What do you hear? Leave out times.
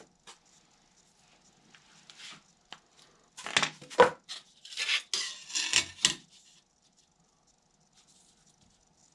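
Hands rubbing and sliding a foam wing core and a balsa-and-carbon spar stick on a workbench.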